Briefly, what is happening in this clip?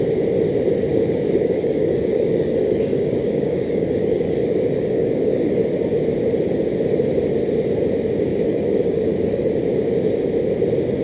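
Floodwater of a river over its banks rushing in a steady, even roar.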